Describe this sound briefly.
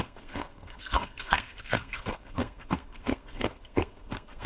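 A person biting and chewing hard ice blocks close to the microphone, with dense, sharp cracking crunches.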